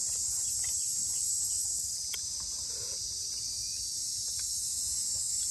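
A steady, high-pitched chorus of insects, with a few faint clicks and rustles from hands tearing a pancake and handling banana leaves.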